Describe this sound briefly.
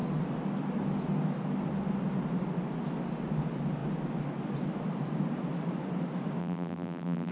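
Backyard ambience: a steady low rumble, with faint insect chirping and short, high bird chirps now and then.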